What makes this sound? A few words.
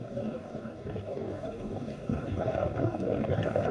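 scuba bubbles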